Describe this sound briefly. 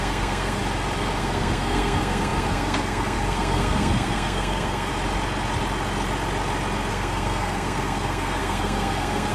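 Log truck's diesel engine running steadily, driving the hydraulics of its grapple log loader as a log is lifted off the load. A steady high tone rides over the engine hum throughout.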